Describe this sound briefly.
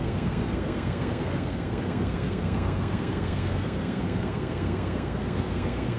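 Wind buffeting the microphone over lapping water, with the low steady hum of a boat engine underneath.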